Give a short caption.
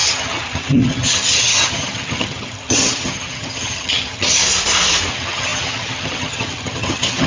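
Close-miked eating.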